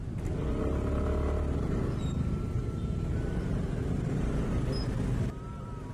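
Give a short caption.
Motor scooter engine running as it is ridden slowly over a rough, unpaved road.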